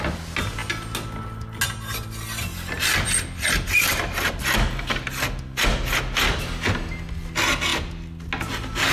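Steel slate ripper scraping under roofing slates, worked against a hidden nail to pull it. Irregular short rasping strokes, louder and more frequent from about three seconds in.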